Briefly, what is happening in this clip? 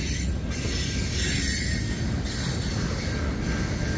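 Freight train cars rolling past, a steady heavy rumble of steel wheels on rail. High-pitched wheel squeals come and go several times.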